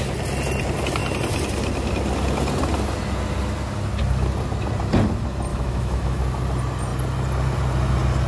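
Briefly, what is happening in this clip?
Heavy diesel engine running steadily at a low, even drone.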